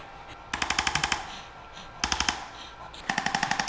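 Handheld percussive chiropractic adjusting instrument firing rapid thrusts into a dog's back, about a dozen a second. It comes in three bursts: a short one under a second in, a brief one just past two seconds, and a longer run starting about three seconds in.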